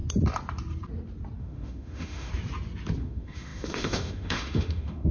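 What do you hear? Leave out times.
Handling noises.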